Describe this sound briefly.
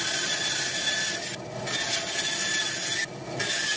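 Bandsaw cutting a round wooden blank, a steady blade whine over the rasp of the cut.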